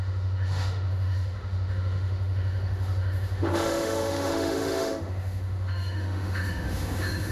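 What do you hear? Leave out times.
BNSF diesel locomotive horn sounding four blasts, the third one short, in the long-long-short-long pattern of the standard grade-crossing signal. Under it runs the steady low rumble of the coal train's locomotives and cars rolling past.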